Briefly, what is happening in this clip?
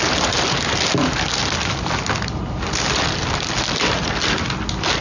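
Clear plastic packaging bag crinkling and crackling irregularly as it is handled, in scattered sharp bursts.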